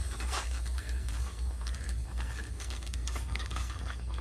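Scratching and scraping handling noises with scattered small clicks, over a steady low rumble.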